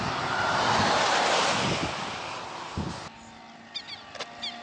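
Double-decker coach passing close by: its engine and tyre noise swell to a peak about a second in and then fade. A little after three seconds the sound drops suddenly to a quieter roadside background.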